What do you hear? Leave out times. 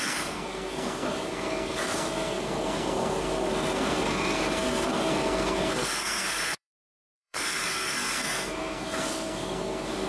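Citizen Cincom CNC lathe running: a steady hissing machine noise over a constant hum.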